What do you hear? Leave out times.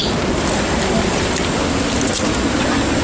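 South American coatis foraging in leaf litter.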